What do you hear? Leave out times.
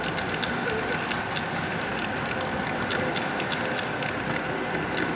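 Model railroad freight cars rolling along the track, a steady rolling rumble with many quick, irregular clicks from the wheels.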